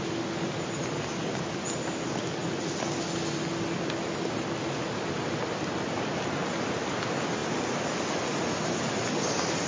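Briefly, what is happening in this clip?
Steady, even rushing noise of a woodland nature-sound ambience, with a few brief, faint high-pitched tones over it.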